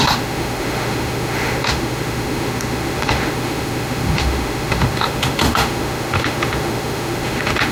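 Keys tapped on a computer keyboard, scattered single keystrokes with a quick flurry about four and a half to five and a half seconds in, as text is deleted and retyped.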